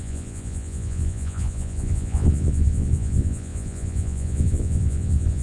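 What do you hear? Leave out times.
Wind buffeting the microphone in uneven gusts, with a steady thin high-pitched hiss above it.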